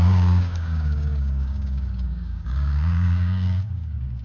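Off-road buggy engine revving hard as it passes close by, then fading slightly as it drives away. About three seconds in it revs up again, with a rushing hiss that lasts about a second.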